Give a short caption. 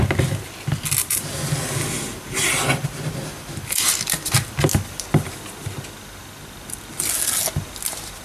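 Double-sided adhesive tape being pulled off its roll and snipped with small cutters: irregular short rips and snips, with occasional sharp clicks.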